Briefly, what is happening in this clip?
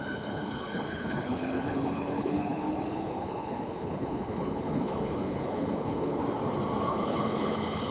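Electric multiple-unit passenger train pulling away from a platform, its traction motors whining in several tones that rise in pitch as it gathers speed, over a rumble of wheels on the rails.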